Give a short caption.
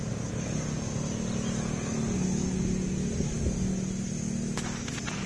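A steady low rumble.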